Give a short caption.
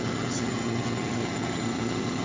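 Steady low electrical mains hum under faint room tone, with a few faint ticks.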